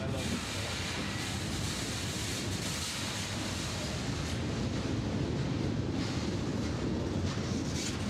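Slow, heavy freight train rolling past close by inside a railway tunnel while working upgrade toward a summit: a loud, steady rumble with some clickety-clack from the wheels.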